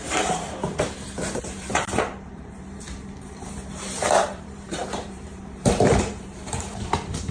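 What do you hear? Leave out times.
Handling of an opened cardboard gift box and the neoprene posture-correction belt inside it: irregular rustling, light knocks and sharp clicks.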